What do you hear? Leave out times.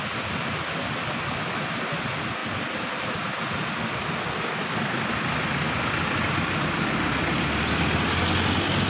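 Steady rush of a flooded river in spate pouring over a causeway, mixed with falling rain.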